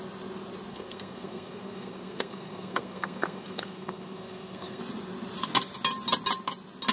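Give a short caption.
Tomato wedges sizzling in a hot frying pan, with a metal spatula scraping and clicking against the pan as they are stirred and turned.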